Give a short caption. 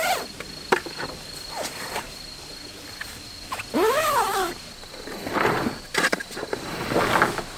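Small dog whining in a few rising-and-falling whimpers.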